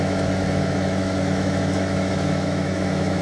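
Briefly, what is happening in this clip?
2014 Arctic Cat side-by-side UTV's engine running under way at a steady road speed, heard from the open cab.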